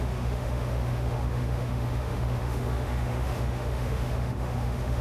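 Cruise boat's engine running steadily with a low drone, over a constant rush of wind and water on the open deck.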